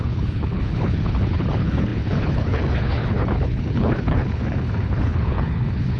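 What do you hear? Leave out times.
Motorcycle engines running in a steady low drone while riding among a long line of motorcycles, with wind buffeting the microphone in frequent short gusts.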